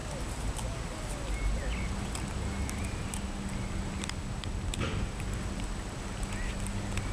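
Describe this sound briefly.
Papillon dog gnawing a bone.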